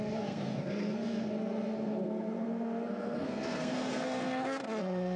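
Toyota GR Yaris Rally1 car's turbocharged four-cylinder engine pulling hard, its pitch climbing slowly through one gear and then dropping sharply at an upshift about five seconds in. A rush of noise builds just before the shift.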